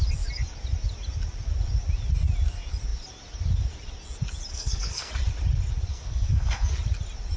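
Wind buffeting the microphone as an uneven low rumble, with faint bird chirps over it.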